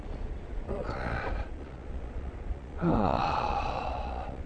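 A man's breathy sigh, falling in pitch, about two and a half seconds in, after a shorter breathy sound about half a second in. A steady low rumble runs underneath.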